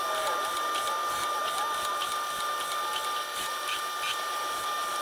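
Drill press running with a steady high whine while a spinning abrasive pad is pressed again and again onto galvanized sheet steel, a short scuff about twice a second as each swirl of an engine-turned pattern is ground in.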